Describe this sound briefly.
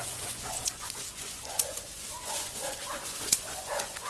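A pack of German Shepherds moving through undergrowth, with dry brush and leaves crackling and rustling throughout. Scattered short vocal sounds from the dogs come and go.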